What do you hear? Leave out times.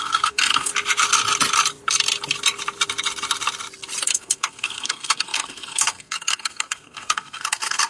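Rummaging through tools for a screwdriver.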